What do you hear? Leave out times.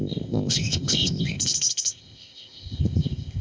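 European goldfinch singing: bursts of fast, liquid twittering trills and buzzy notes.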